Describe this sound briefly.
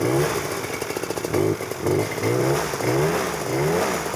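Paramotor engine and propeller running.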